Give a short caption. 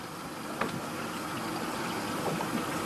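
Boat engine running, growing gradually louder.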